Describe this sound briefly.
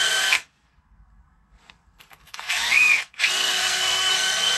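Cordless drill running in bursts, a steady whine each time, spinning a small bit inside a diesel injector part to clear out carbon.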